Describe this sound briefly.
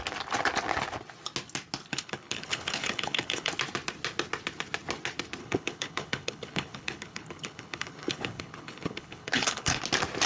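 Close-up ASMR crinkling of plastic wrappers and packaging, mixed with rapid crisp clicking and tapping of small cosmetic items.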